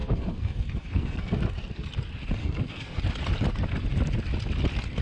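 Wind buffeting the microphone over the rumble of mountain-bike tyres rolling on dry dirt and stones, with many quick knocks and rattles from the bike as it runs over bumps.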